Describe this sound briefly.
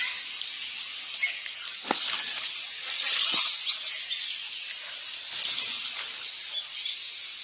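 Outdoor ambience.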